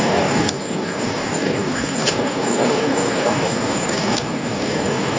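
Miniature cement bricks clicking lightly, twice, as they are set into a small toy tractor's metal trailer, over a steady background hiss with rapid high-pitched chirping.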